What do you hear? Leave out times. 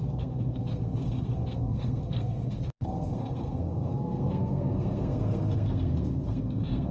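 Car engine and road noise heard from inside the cabin while driving, the engine's pitch slowly rising and falling as the car speeds up and slows.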